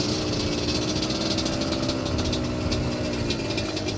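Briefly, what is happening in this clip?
GPXMoto TSE250R dirt bike's carbureted engine running under way, its pitch rising and falling as the throttle is worked on a gravel trail.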